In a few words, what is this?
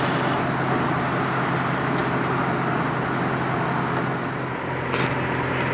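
semi truck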